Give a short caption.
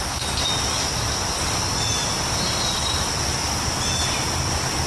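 Steady high-pitched insect chorus droning without a break, with a few faint knocks from a burlap-wrapped wire tree cage being handled and set in place.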